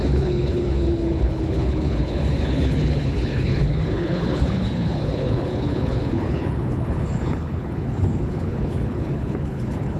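City street traffic: a vehicle passing close by, a steady low rumble with a faint whine that falls slowly in pitch over the first few seconds.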